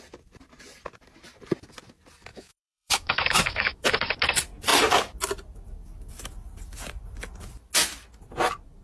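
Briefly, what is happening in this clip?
Hands handling and arranging skincare packaging.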